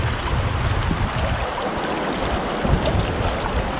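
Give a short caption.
Steady rush of flowing river water.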